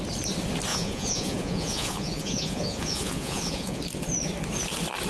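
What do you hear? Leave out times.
Thin plastic packaging crinkling and crackling as small plastic bags are pulled out of a black plastic mailer, with a few sharper crackles.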